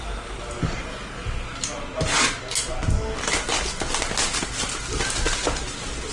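A cardboard trading-card box (Panini Donruss Optic basketball retail box) being handled and opened: irregular crinkling, tearing and rustling of its wrapping with small clicks, busiest in the middle.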